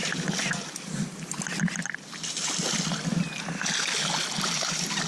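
Small waves lapping and splashing irregularly against the hull of a small fishing boat, with a few brief clicks and a steadier hiss near the end.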